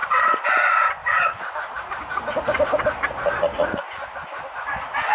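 A rooster crowing in about the first second and a half, followed by hens clucking in short repeated notes, with another call starting near the end.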